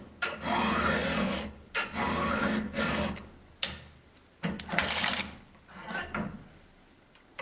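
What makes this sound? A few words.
file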